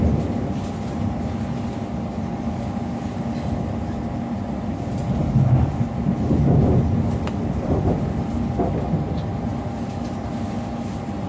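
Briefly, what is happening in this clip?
Interior noise of a Class 345 electric train under way: a steady rumble of wheels on rail with a steady hum from the traction and onboard equipment.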